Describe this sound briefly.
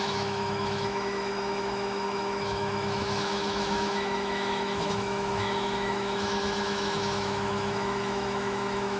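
Snapmaker's stepper motors driving the laser module while it engraves a rubber sheet.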